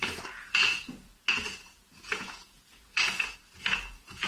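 Wooden rolling pin rolled back and forth over brioche dough on a floured surface: a quick series of rubbing, clicking strokes, about two a second.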